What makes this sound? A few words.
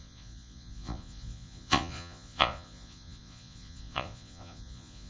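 frying pan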